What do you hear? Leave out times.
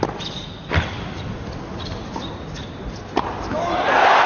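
Tennis ball struck by rackets and bouncing on an indoor hard court in rallies, a string of sharp pops.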